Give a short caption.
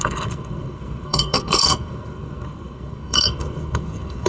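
Flower pots being handled and set down: a few scattered clinks and knocks.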